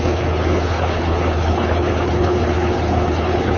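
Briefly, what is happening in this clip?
Huina radio-controlled model excavator's small electric motors and gearboxes whirring steadily as it swings its turret and moves its arm and tracks.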